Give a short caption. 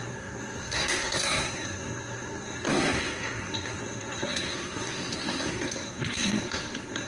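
Scattered clinks and knocks of an adjustable wrench and small metal parts being handled on a workbench while the mounting nuts of motorcycle turn-signal stalks are worked loose. A faint steady high-pitched whine runs underneath.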